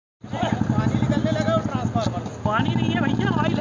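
Bystanders talking over a steady, rapidly pulsing engine-like running sound, starting suddenly about half a second in.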